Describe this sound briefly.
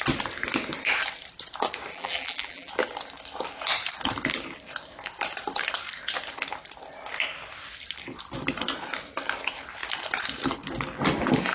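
Thick slime being stirred with a spatula in a glass bowl.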